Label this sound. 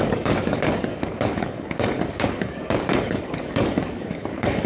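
fireworks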